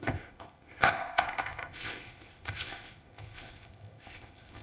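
Hands rummaging through a plastic basket of shallots: papery onion skins rustling and bulbs knocking against the plastic, with a sharp click about a second in.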